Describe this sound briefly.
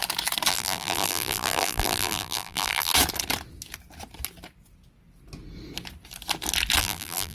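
Foil wrapper of a Magic.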